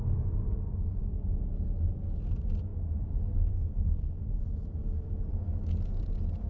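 Car being driven, heard from inside the cabin: a low, steady rumble of road and engine noise.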